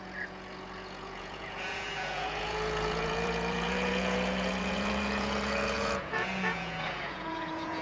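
Small post van's engine running as it drives past, getting louder with its pitch rising slowly, then cut off suddenly about six seconds in.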